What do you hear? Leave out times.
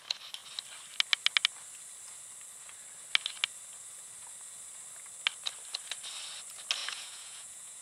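Wood campfire burning.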